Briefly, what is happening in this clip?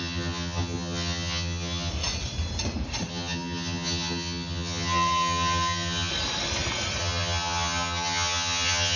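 CSX manifest freight cars rolling past at close range, steel wheels squealing in short high tones on and off as the train takes the curve, over a steady rumble and clatter on the rails.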